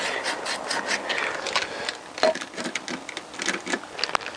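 Emery paper rubbed back and forth around a motorcycle rear wheel's bearing seat in the hub, a quick scratchy rhythm of about five strokes a second, cleaning corrosion off the seat before new bearings go in. The strokes thin out in the second half, with a few sharp clicks near the end.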